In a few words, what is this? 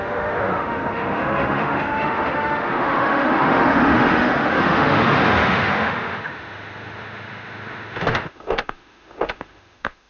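car engine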